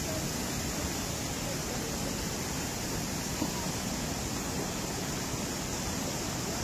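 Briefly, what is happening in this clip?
Muddy floodwater of a swollen mountain river rushing steadily in a dense, unbroken wash of noise.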